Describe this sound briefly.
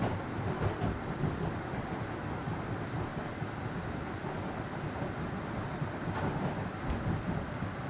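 MBTA Green Line light-rail train running between stops, heard from inside the car: a steady rumble of motors and wheels on the rails.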